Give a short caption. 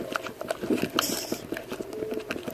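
A wooden stick stirring a thick, foamy slime base of glue, shaving cream, oil and water in a glass bowl, making many small, irregular sticky clicks and smacks.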